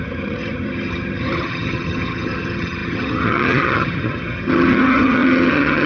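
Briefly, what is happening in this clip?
Honda CRF150R dirt bike's four-stroke single-cylinder engine revving in repeated surges, its pitch climbing under throttle and dropping back between. Short knocks and rattles of the bike running over rough dirt track come through underneath.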